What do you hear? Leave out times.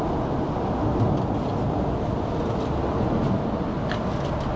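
Steady low outdoor rumble with no clear pitch.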